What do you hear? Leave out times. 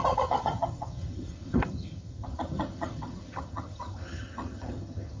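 Chickens clucking.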